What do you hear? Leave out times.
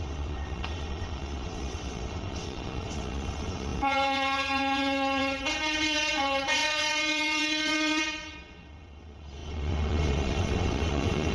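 Low steady rumble of a train.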